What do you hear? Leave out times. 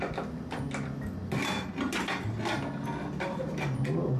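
Metal clanks and clicks as a pressure cooker's lid is unlocked and lifted off its pot.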